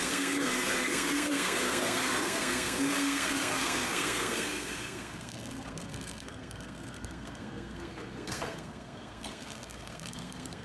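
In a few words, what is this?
noise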